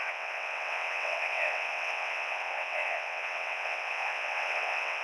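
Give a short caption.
Whitewater rapid rushing around a raft, a steady roar of churning water that grows louder as the raft runs into the rapid. Brief faint voices call out over it a few times.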